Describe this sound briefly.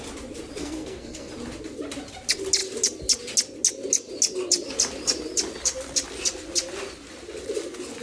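A flock of domestic pigeons cooing steadily, many birds at once.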